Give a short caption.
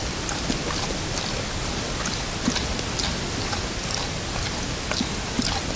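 Brown bear chewing grain, faint irregular crunches and clicks over the steady hiss of a trail camera's microphone.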